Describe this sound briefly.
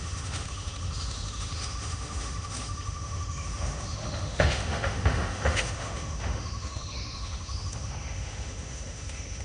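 Outdoor insect and bird ambience.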